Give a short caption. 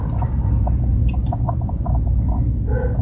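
Light plastic clicks and taps as the halves of an impact drill's plastic housing are fitted back together, over a steady low hum and a continuous high-pitched trill.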